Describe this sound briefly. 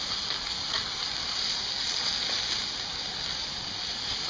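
Pork steaks sizzling on a wire grill grate over a campfire.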